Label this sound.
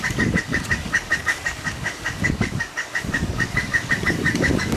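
woodpecker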